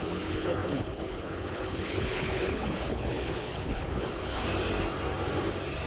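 Motor scooter running steadily while being ridden, with road noise.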